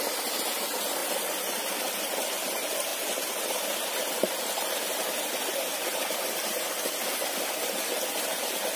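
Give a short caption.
A small waterfall and shallow stream running over rocks: a steady rushing of water.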